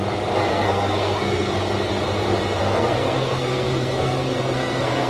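Steady electric whirring hum of a travel trailer's 12-volt slide-out system, two motors, one on each side, running the dinette slide-out room back out.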